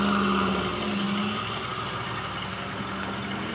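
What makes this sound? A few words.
car engine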